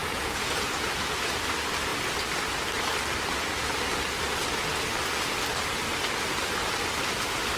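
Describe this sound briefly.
Steady rain falling: an even hiss with many small drop ticks, at a constant level.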